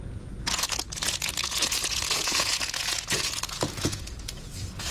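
Plastic packaging crinkling and rustling as it is handled, with many small crackles and clicks, starting about a second in.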